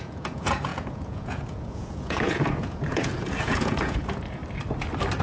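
Sharp clicks, crackles and rustles of nylon netting and a crab's shell being handled as a crab is worked free from a tangled wire-frame crab trap. The crackling is sparse at first, then busier about two seconds in.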